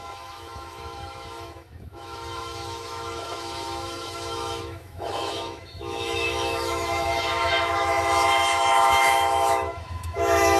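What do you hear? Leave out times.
Air horn of a Kansas City Southern de México diesel locomotive sounding a series of long blasts with short breaks, the crossing signal for a grade crossing, growing steadily louder as the train approaches.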